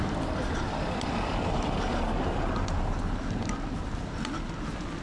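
A car driving past on a cobbled street, its tyres giving a steady low rumble, with a few sharp clicks scattered through.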